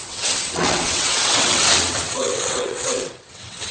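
Large clear plastic sacks rustling and crinkling as they are carried and handled, with voices nearby.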